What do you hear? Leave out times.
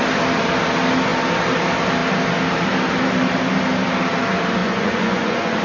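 Water-damage restoration air mover (a floor-drying blower fan) running steadily: an even whir of moving air with a low hum underneath.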